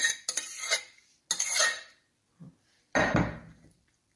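A metal spoon scraping and clinking against a stainless steel bowl as thick béchamel sauce is scraped out, in several short strokes, followed about three seconds in by one heavier metal clatter.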